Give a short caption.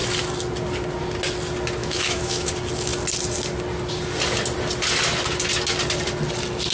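Aluminium foil crinkling and rustling in short, scattered bursts as herbs and green onion are laid on it by hand, over a steady faint hum.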